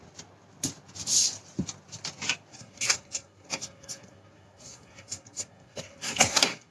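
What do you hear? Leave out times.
Double-sided tape and small paper envelopes being handled: irregular clicks, taps and paper crinkles, with a few short rasps as tape is pulled and its backing peeled off.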